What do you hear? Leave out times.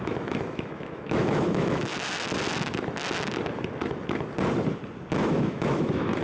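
A 144-shot firework cake firing in rapid succession.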